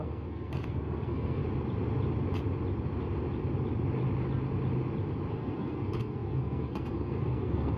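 Gas blowtorch flame running steadily as it heats aluminium for welding, with a low steady hum underneath and a few sharp clicks.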